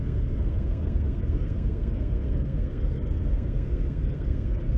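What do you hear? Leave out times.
Steady low rumble of a cargo ship's engine-room machinery, heard inside the engine control room.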